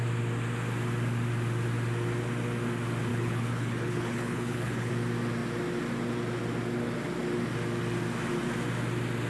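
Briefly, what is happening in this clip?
Scag V-Ride stand-on mower's engine running steadily at working speed with an even, droning hum.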